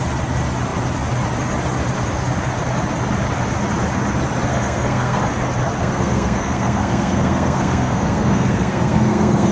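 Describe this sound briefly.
Outdoor road traffic noise.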